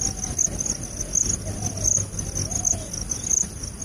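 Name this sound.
cricket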